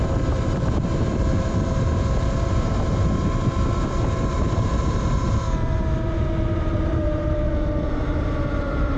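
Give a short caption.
Talaria Sting R MX4 electric dirt bike's motor whining at a steady pitch while cruising.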